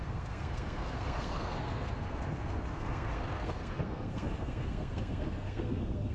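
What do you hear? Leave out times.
Rushing road and wind noise from riding a bicycle through city traffic.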